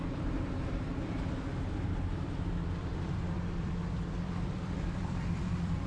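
Suzuki outboard motor running steadily at cruising speed on a moving fishing boat, a constant low hum under a rush of wind and water noise.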